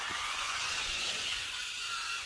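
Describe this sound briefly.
Small electric drive motors of a toy remote-control stunt car whirring steadily as it drives.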